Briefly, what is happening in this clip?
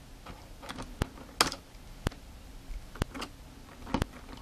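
Repeated sharp clicks of small flush cutters snipping the plastic ties that hold a toy figure in its display box, among low knocks and rustling of the cardboard-and-plastic packaging being handled.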